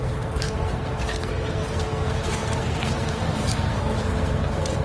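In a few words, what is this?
footsteps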